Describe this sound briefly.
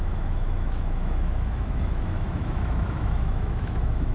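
Steady low drone of the 61-foot sportfishing boat's diesel engines, heard from inside the cabin, with scattered knocks and clatter.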